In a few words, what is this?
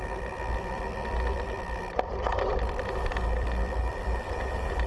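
bicycle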